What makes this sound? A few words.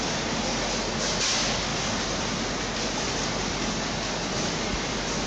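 packing machinery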